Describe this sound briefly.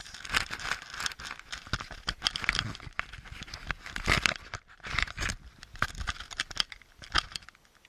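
Air rushing over a wrist-mounted camera's microphone as a parachutist glides in under canopy.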